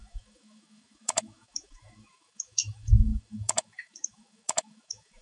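Computer mouse clicking three times, each a sharp press-and-release pair, with lighter ticks and a couple of low thumps between them.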